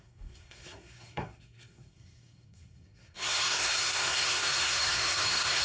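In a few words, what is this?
drill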